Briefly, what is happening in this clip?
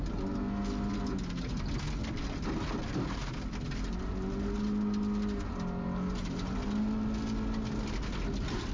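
Volvo 240 rally car's engine heard from inside the cabin.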